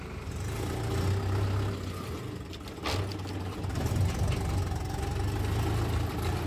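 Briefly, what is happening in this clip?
Tractor diesel engine running steadily close up, a low drone.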